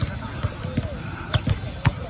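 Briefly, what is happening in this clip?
Basketballs bouncing on an outdoor hard court: a run of irregular dull thuds from more than one ball.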